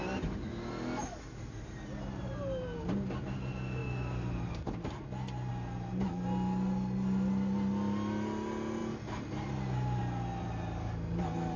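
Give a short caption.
Highly modified Nissan March race car's engine heard from inside the cabin, its revs climbing hard and dropping away several times as the car accelerates and slows along the track.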